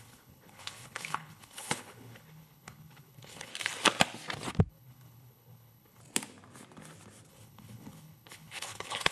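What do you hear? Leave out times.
Paper stickers being peeled off their backing sheets and pressed onto a sticker book page: repeated short, sticky tearing and paper crinkling, with scattered clicks and taps.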